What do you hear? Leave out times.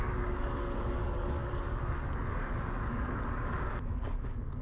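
A 48 V electric scooter riding along a road: wind rushing over the camera microphone and tyre rumble.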